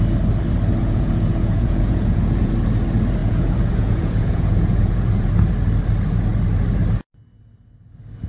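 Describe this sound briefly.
Steady engine-room drone of an EMD 645 two-stroke diesel generator set running on line at light load.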